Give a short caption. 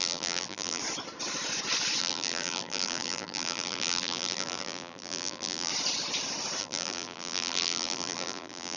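Paint spray gun hissing in long passes broken by frequent short pauses, with a steady machine hum underneath.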